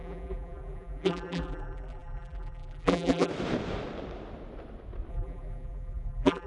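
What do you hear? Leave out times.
Brothers Pyrotechnics Viral Spiral firework cake, a category 2 combination Roman candle barrage, firing.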